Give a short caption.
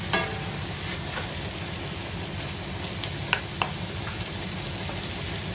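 Diced vegetables and egg sizzling in a nonstick frying pan as they are stirred, with a plastic spatula scraping and clicking against the pan.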